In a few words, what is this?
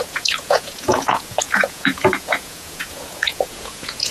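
chewing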